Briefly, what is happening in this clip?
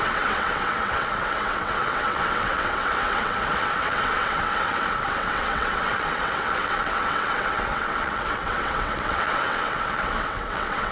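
Steady wind rush on the camera microphone, together with a motorcycle's engine and tyre noise at highway cruising speed.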